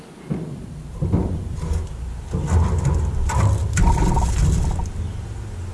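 Metal gas-grill grates clattering and knocking several times as they are lifted and shifted by hand, over a low rumble.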